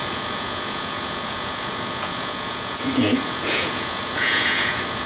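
Steady electrical hum and hiss of room tone, with thin high tones running through it. A few faint short sounds come between about two and a half and four and a half seconds in: a click, a brief low murmur and two soft puffs of noise.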